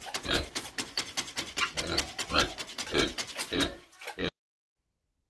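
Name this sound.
pig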